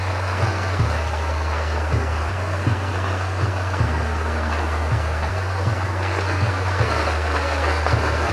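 Creek water rushing steadily, with a low hum underneath that pulses in an even pattern about every second and a half.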